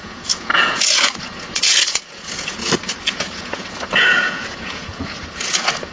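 A plastic-film tattoo bandage being peeled off skin and handled: several short crinkling, tearing rustles, with a few light clicks between them.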